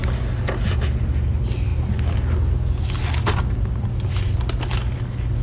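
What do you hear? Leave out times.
Thin pages of a Bible being leafed through by hand: a few short paper rustles and flicks.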